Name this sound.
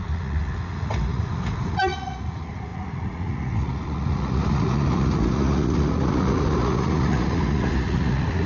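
train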